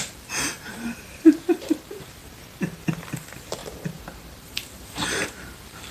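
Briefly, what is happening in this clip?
A man laughing almost without voice, in short breathy hisses and puffs with a few faint squeaks, broken by scattered sharp clicks.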